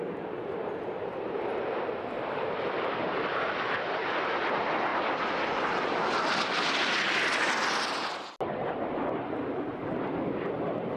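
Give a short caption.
Aermacchi MB-339 jet trainers' Rolls-Royce Viper turbojets making loud, continuous jet noise, growing louder and hissier as a jet passes.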